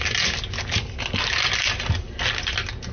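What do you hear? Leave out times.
Plastic wrap and parchment paper crinkling in short, irregular rustles as they are peeled open by hand.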